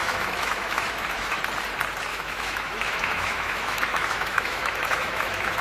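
Audience applauding steadily: many hands clapping at an even level.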